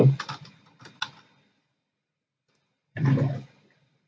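A few computer keyboard keystrokes, short and light, in the first second or so, with speech trailing off at the start and a brief spoken sound near the end.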